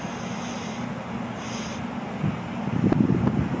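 Outdoor background: a steady low hum with wind buffeting the microphone, swelling a little about two and a half seconds in and again near the end.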